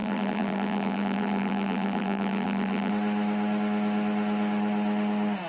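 Electric mixer grinder's motor running at one steady speed with a steady whine, blending soy milk, cocoa and chocolate syrup in its plastic jar. Near the end it is switched off and the whine falls in pitch as the motor spins down.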